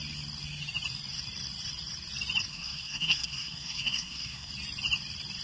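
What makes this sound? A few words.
ambience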